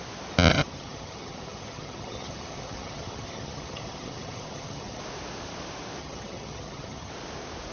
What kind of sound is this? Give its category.
Soundscapes > Nature